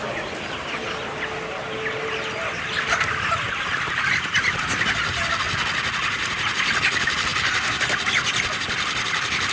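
A dense crowd of broiler chickens, many overlapping short peeps and clucks blending into one continuous din that grows louder about three and a half seconds in.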